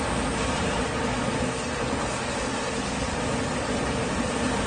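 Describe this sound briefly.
Water gushing steadily out of a drain pipe into a sewer pit around a high-pressure drain-jetting hose, over the steady hum of the jetting machine.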